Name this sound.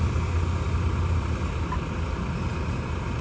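diesel engine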